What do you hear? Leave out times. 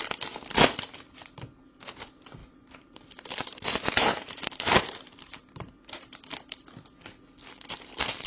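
Thin plastic card sleeves and a trading-card pack wrapper crinkling and crackling as cards are handled.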